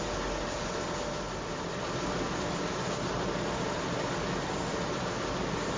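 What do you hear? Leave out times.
NR class diesel-electric locomotives idling at a standstill: a steady engine drone with a low hum.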